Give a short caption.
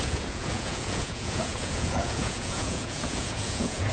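A steady rubbing, scrubbing noise with a few faint knocks.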